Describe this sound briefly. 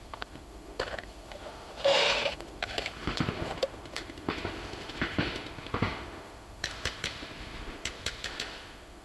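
Paintball markers firing: sharp single pops scattered through.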